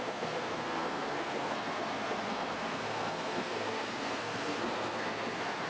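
Steady rush of pumped water flowing up the sheet wave of an indoor surf simulator.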